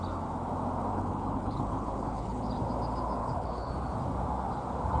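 Outdoor ambience: a steady faint hiss of background noise with a few short, high bird chirps, including a quick run of chirps about three seconds in.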